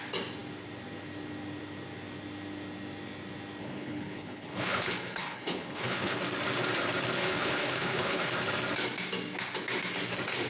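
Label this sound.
sewing machine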